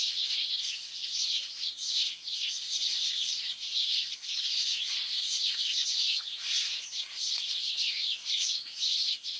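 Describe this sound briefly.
Dense chorus of many small birds chirping continuously.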